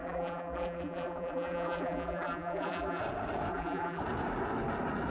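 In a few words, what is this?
jet engine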